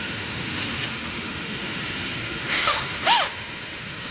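Cordless drill run in two short bursts, each a quick whir that rises and falls, while the keyless chuck is held and spun tight on a drill bit.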